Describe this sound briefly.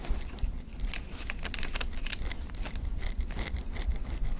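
Handling noise: rustling of the brown paper covering the table, with scattered light clicks and taps as small wooden cutout pieces and paint pots are picked up and set down, over low bumps.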